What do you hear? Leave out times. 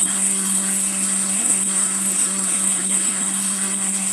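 Two small oscillating-cylinder (wobbler) model steam engines running together: a steady high hiss of steam over a constant hum, with a few faint clicks.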